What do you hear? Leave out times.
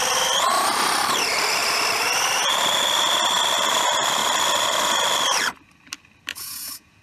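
Maverick Strada SC's brushless electric motor whining at high revs as it spins the rear wheels with the front wheels locked, a line-lock burnout.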